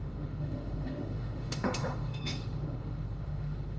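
A metal spoon clinks against the wok about three times, close together, around two seconds in, over a steady low hum.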